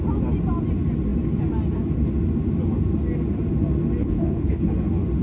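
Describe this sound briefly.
Boeing 737-800 cabin noise while taxiing: a steady low rumble and hum from its CFM56-7B jet engines at low power, heard from inside the cabin, with faint passenger voices underneath.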